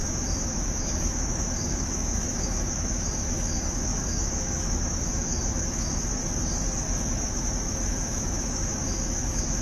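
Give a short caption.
A steady, high-pitched insect-like trill with a fainter, evenly spaced pulse just beneath it, over a low hum.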